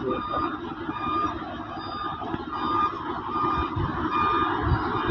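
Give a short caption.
Machine warning beeper, the kind of backup or travel alarm fitted to heavy equipment, sounding a single high tone over and over at a steady pace.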